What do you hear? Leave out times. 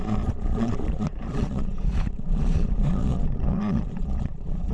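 Jet ski engine racing, its pitch rising and falling continually as the throttle is worked, with water spray and repeated splashes hitting the craft.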